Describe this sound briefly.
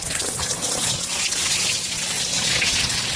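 Whirlpool Cabrio top-load washer filling: water gushes from the dispenser onto the clothes as the basket turns, with a steady low hum underneath.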